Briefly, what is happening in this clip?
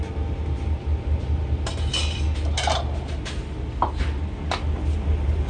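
Metal utensils and a wire-mesh strainer clinking and knocking against steel pots and bowls, in scattered irregular strikes, over a steady low hum.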